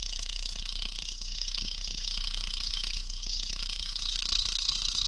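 Powered engraving handpiece buzzing steadily with a high whine as its graver cuts a small scroll into a coin, easing off briefly twice.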